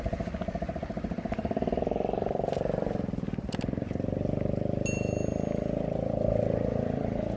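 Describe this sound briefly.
Wind rushing over the microphone of a camera carried on a moving bicycle, a steady, uneven rumble. Tyres roll over a wet, slushy road.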